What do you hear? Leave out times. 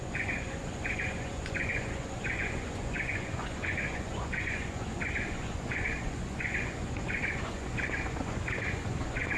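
Insects droning with a steady high whine.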